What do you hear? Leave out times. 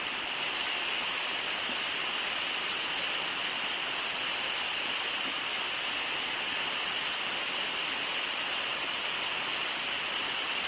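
Steady rush of flowing river water, an even hiss that holds level throughout with no distinct splashes or animal sounds.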